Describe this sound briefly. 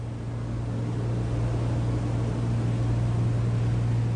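Low, steady electrical hum with a hiss over it from the church sound system, slowly growing louder.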